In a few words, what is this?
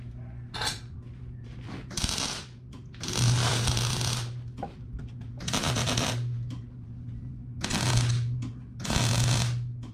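MIG welder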